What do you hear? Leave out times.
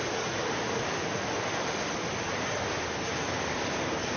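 Automatic case packer running among factory machinery.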